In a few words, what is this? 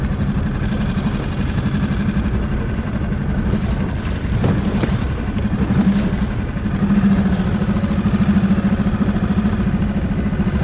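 outboard motor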